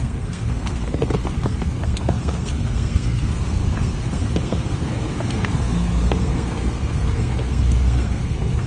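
Steady monsoon rain falling, with scattered sharp ticks of drops striking close by.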